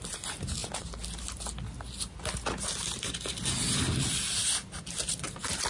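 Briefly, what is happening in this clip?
Hands rustling and crinkling dried tea-bag paper and journal pages, with soft rubbing and small taps as the pieces are pressed down and moved.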